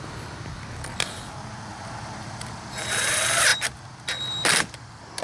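Cordless drill-driver whirring in short bursts, once at the very start and twice more past the middle, turning screws at the generator's battery-compartment panel, followed by a few sharp clicks of handling.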